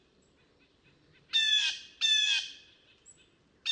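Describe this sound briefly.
Blue jay calling, about fifteen loud 'jay' calls given singly or in quick pairs, with short pauses between.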